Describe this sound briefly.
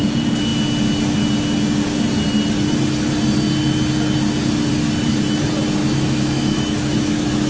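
Drill-driven RIDGID K9-306 flexshaft drain machine spinning its cable in a grease-clogged 3-inch drain line.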